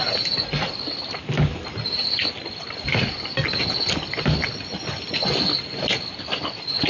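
Crickets trilling in a high steady chirp that repeats in short runs. A few sharp clicks and knocks come from hands and food at the table, the sharpest one a little after five and a half seconds in.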